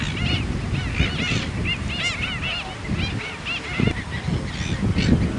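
A flock of waterbirds calling: many short, harsh, arched calls overlapping several times a second, over a steady low rumble.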